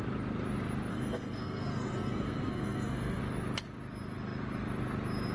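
Diesel engine of a MAN heavy-haulage tractor unit running steadily as it moves an empty multi-axle modular trailer. A single sharp click comes about two-thirds of the way through.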